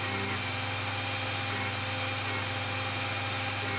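OTMT drill bit sharpener running with a steady electric hum. A few short, light grinding sounds come as the drill point is rolled back and forth against the wheel to grind the relief angle behind the cutting edge.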